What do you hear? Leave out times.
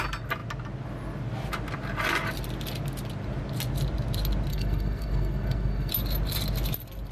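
Small metal clicks and jingling of a Zippo aluminium fuel canister's snap hook, chain and split ring as it is handled. The clicks are scattered over a steady low hum.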